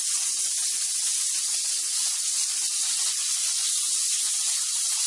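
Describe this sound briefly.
Marinated beef steak slices frying in oil and sauce in a wok, with a steady, loud sizzle.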